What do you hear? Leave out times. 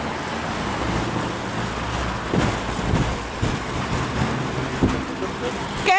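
Road traffic.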